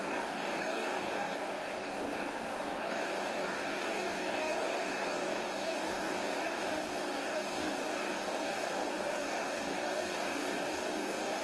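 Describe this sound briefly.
TimberKing 1220 manual band sawmill running steadily at full speed, its engine driving the band blade as the head is pushed by hand through a hemlock log.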